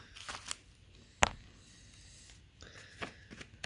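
Scissors snipping through the edge of a paper envelope, with a single sharp click about one and a half seconds in, then faint rustling of the envelope being handled near the end.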